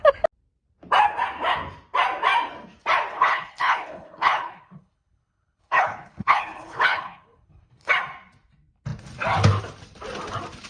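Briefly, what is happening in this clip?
Small fluffy dog barking repeatedly.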